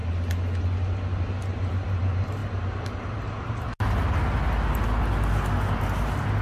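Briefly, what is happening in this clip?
Campfire in a steel fire pit over a steady low rumble. After a cut.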